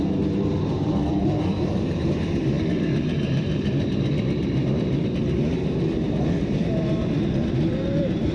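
Several Simson single-cylinder two-stroke moped engines running together, their pitch wavering up and down as the throttles change.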